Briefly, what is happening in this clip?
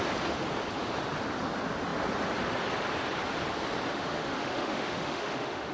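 Ocean surf: waves rushing in with a steady hiss.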